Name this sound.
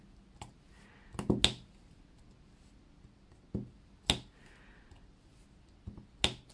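drill pen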